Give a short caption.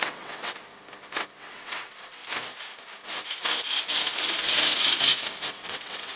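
Handling noise of craft materials on a wooden tabletop: scattered clicks and knocks.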